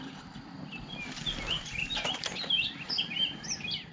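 Songbirds chirping: a run of short, quick high notes that starts about a second in and fades out near the end.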